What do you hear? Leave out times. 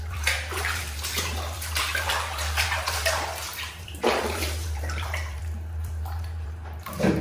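Water sloshing and splashing in a plastic bath basin as hands scoop it over a baby monkey being washed, with a steady low hum underneath.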